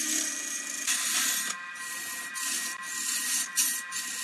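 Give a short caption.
Turning chisel cutting a spinning jackfruit-wood blank on a lathe: a continuous scraping hiss as shavings peel off, broken by frequent sharp scratchy bites, over a steady high whine.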